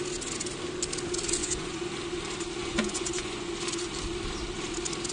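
A steady motor hum runs throughout, with faint scraping and clicking of a knife scraping the ridged skin off a bitter gourd and one sharper click about two and a half seconds in.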